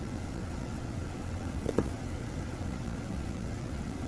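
Steady low background hum with one short, sharp click about two seconds in: jewelry pliers working a tiny metal jump ring.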